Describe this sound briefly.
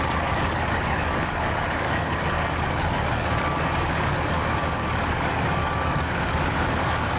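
A Sterling LT8500 dump truck's Cummins ISC 8.3-litre inline-six turbo diesel running steadily.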